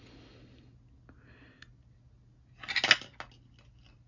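A brief cluster of clicks and knocks, about two and a half seconds in, from the plastic driver housing and finned light panels of an LED flood light being handled and turned over. Otherwise only a low steady hum.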